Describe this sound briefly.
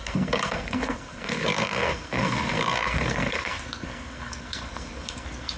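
A person slurping and chewing Korean ramen noodles close to the microphone.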